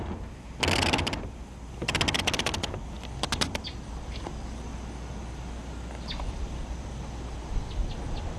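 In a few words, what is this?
tape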